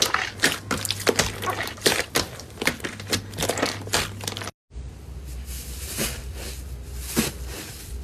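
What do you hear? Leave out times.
Hands squishing and pressing a glossy slime, a dense run of sticky crackles and small pops.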